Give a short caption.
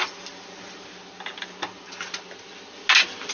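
Steel tools and machine parts clinking, clicking and knocking as a lathe saddle and cross slide are stripped by hand with a screwdriver and hex keys.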